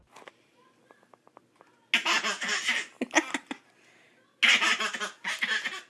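Baby laughing in two bursts of giggles, about one and a half seconds in and again near the end, with faint soft rustles before them.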